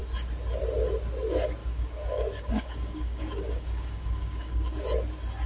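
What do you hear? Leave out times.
A small electric fan running faintly.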